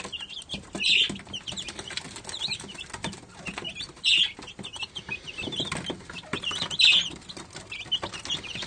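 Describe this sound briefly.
Aseel chicks peeping continually: many short, high calls.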